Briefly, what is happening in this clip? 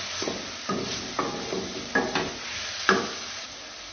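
Onion, ginger and garlic paste frying in hot mustard oil, sizzling steadily, while a wooden spatula stirs and scrapes against the steel pan several times.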